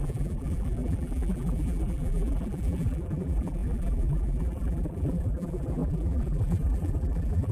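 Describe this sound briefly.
Wind rushing over the microphone of a moving motorcycle, a loud steady low roar.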